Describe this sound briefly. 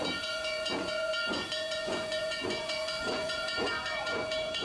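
Narrow-gauge steam locomotive (Durango & Silverton No. 486, a 2-8-2) getting under way.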